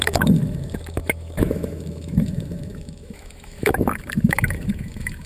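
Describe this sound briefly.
Underwater sound picked up by a spearfisher's action camera: scattered knocks and clicks over a low watery rumble.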